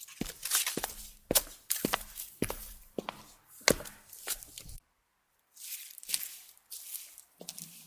Sound effects > Human sounds and actions
slow walking on heels in the forest (stereo)
Walking at moderate speed in the forest Location: Poland Time: November 2025 Recorder: Zoom H6 - XYH-6 Mic Capsule
walk, heels, leaves, rustle, forest, stereo, field-recording